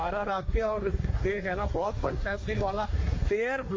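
A man talking in Hindi, without pause, over a steady low rumble.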